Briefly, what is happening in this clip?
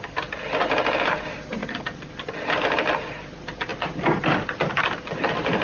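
Electric printing calculator printing onto its paper tape in repeated short bursts of rapid clicking, with single key clicks between the bursts.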